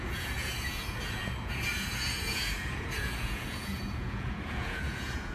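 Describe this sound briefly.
Loaded coal cars of a long freight train rolling past: a steady low rumble of wheels on rail.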